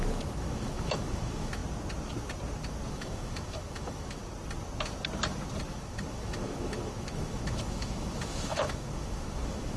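A car's turn-signal indicator ticking evenly under a low, steady engine and road rumble. A few sharper clicks stand out, the loudest a little under a second in.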